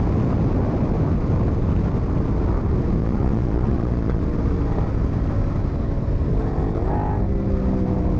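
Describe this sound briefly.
KTM 1290's V-twin engine under way at riding speed.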